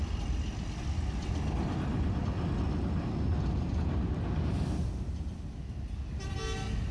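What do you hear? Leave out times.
Bus engines running as buses move up in the boarding queue.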